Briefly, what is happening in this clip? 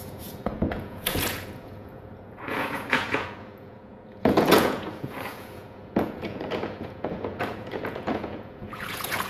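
Water splashing and sloshing in a plastic tub as steel motorcycle brake discs and their bolts are laid in it to soak, in several separate splashes.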